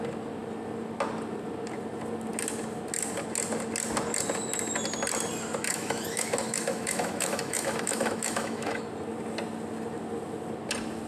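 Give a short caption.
Ratcheting Phillips screwdriver clicking as it backs out motherboard screws in a desktop PC's steel chassis. A few single clicks come first.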